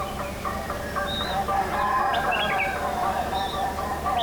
Nullatanni, Munnar, Kerala, India - dawn in Munnar - over the valley 2
dawn in Munnar - over the valley 2
6 November, ~06:00